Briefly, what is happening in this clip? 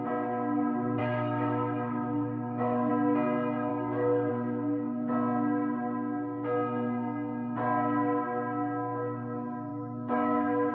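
Several large bronze church bells, cast by Ruetschi of Aarau in 1927, swinging and ringing together in a peal.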